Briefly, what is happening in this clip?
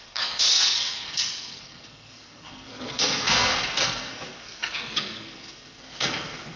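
Ambulance stretcher and its slide-out loading tray being pulled from the back of the ambulance: a series of about nine sharp metallic clanks and knocks, each ringing on in the echoing hall.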